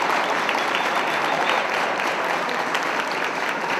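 An audience applauding: many hands clapping together in a steady, even wash.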